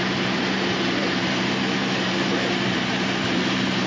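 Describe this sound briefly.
Passenger motor launch under way: its engine runs with a steady hum under the rush of its wake.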